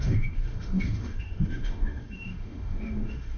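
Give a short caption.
Interior noise of a moving city bus.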